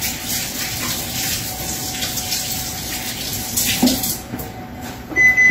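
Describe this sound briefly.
Kitchen faucet running water into the sink.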